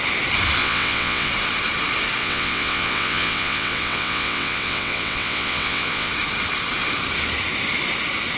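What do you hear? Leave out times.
Whitewater rapids rushing around a kayak: a steady hiss of churning river water that swells and eases a few times as the boat runs through drops and riffles.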